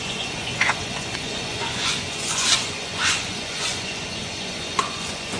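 Hands handling raw mud crab pieces in stainless steel bowls, tossing them in seasoning, egg and flour: a string of short rustles, swishes and light knocks over a steady background hum.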